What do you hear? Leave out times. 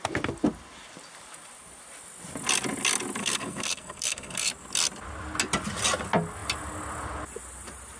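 Hand tools working on a car's rusted parts: a socket ratchet clicking.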